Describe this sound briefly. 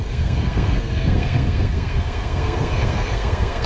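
Steady wind rush on the microphone of a handlebar-mounted camera on a moving road bike, a constant low rumble mixed with road noise.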